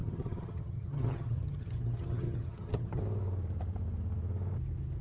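Honda Talon 1000X-4 side-by-side's parallel-twin engine running at low revs while it crawls a tight trail, the pitch rising and falling slightly, with occasional sharp knocks and clicks over the engine.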